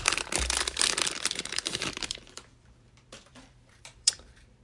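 Plastic cello wrapper of a trading-card pack crinkling and tearing as it is opened, for about two seconds. Then a few light ticks and one sharp tick as the card stack is handled.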